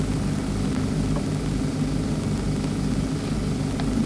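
Steady hiss with a low hum beneath it, unchanging throughout: the background noise of an old film soundtrack, with no distinct event.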